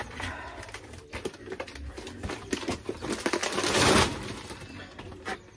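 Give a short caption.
Feed and buckets being handled: irregular rustling and scraping.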